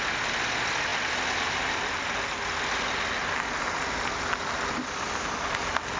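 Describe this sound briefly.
Steady rumble of a heavy truck engine running, from the loader-crane truck holding the tree, mixed with street traffic noise.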